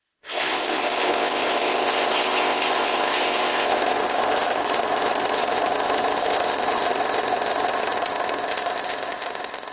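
Steady mechanical whirring with a constant hum and a few faint clicks, starting just after the beginning and fading out near the end.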